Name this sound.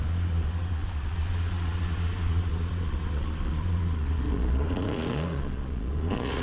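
car engine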